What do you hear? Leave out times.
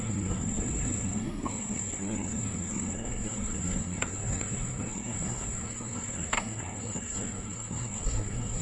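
Insects chirring in a steady high-pitched trill broken into uneven pulses, over a low rumble, with a few soft clicks scattered through.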